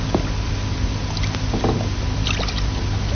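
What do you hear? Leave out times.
Bath water sloshing and splashing in a wooden tub as someone moves in it.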